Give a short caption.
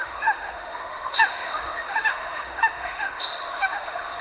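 A large flock of water birds calling all at once: a dense, continuous chatter of short overlapping calls.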